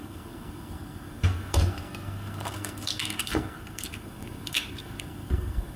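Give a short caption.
Kitchen utensils knocking and clinking against cookware, a pot and a glass mixing bowl.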